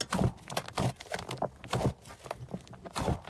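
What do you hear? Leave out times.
Hands squishing and pressing slime, giving a dense run of sticky clicks, pops and crackles.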